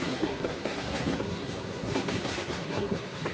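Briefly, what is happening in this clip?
Tank cars of a CN crude oil train rolling past at speed: a steady rumble of steel wheels on rail, with a repeated clickety-clack as the wheel sets pass.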